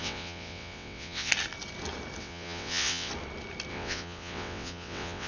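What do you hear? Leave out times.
Crisp deep-fried coconut and rice-grain coating crackling and the paper wrapper crinkling as fingers break apart a fried banana roll: irregular sharp crackles, several louder snaps among them.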